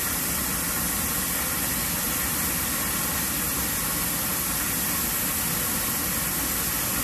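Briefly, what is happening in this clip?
Steam hissing steadily and loudly from GWR Saint-class 4-6-0 locomotive No. 2999 standing in steam.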